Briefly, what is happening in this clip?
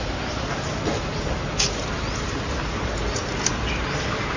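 Outdoor forest ambience.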